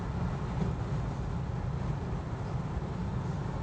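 Steady low rumble of road and engine noise heard inside the cabin of a car cruising on the highway.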